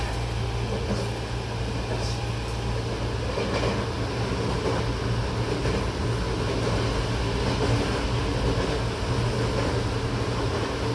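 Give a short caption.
A Tokyo Metro 08 series electric train with Mitsubishi IGBT-VVVF drive, heard from inside a passenger car while running at speed: a steady rumble of wheels on the rails that holds level throughout.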